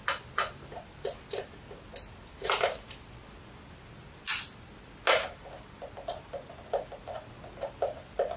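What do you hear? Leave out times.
Irregular light clicks and small metallic taps as the acorn bolts on the plug wire cover of a Honda B18C1 engine are worked loose and handled.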